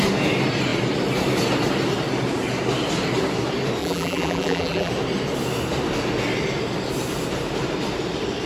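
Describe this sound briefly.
New York City Subway train running on the track, a loud steady rumble of wheels and cars that slowly fades.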